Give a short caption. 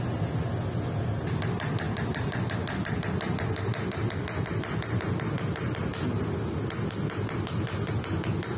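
Cleaver slicing a peeled cucumber on a plastic cutting board.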